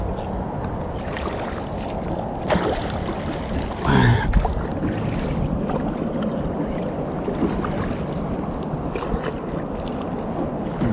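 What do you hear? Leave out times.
Double-bladed kayak paddles dipping and splashing in shallow water beside an inflatable kayak, under a steady rush of wind and water noise.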